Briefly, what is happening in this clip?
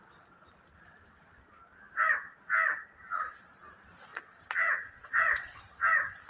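A crow cawing: two runs of three loud, harsh caws.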